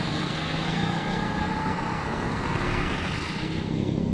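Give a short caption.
Go-kart engines running at racing speed, heard from on board a kart: a steady engine drone with tyre and rushing noise.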